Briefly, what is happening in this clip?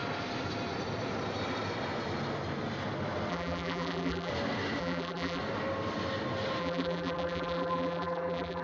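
Twin GE90 turbofans of a Boeing 777-300ER on landing approach with gear down, passing low overhead: a steady jet roar with whining tones that slowly fall in pitch as it goes over and away.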